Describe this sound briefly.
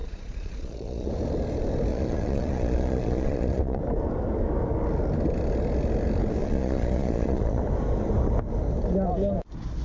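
Mountain bike rolling over a dirt and gravel trail, with wind rumbling on the helmet or handlebar camera's microphone.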